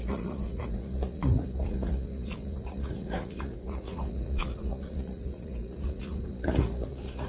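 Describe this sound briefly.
Close-up mouth sounds of eating shrimp and rice by hand: chewing, lip smacks and small clicks at irregular moments, over a faint steady hum.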